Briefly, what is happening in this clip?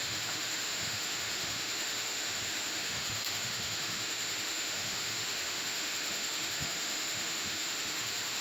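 Cauliflower florets being cut on a boti, a fixed upright curved blade, giving a few sharp snaps.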